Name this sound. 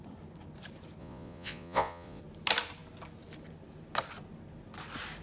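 ruler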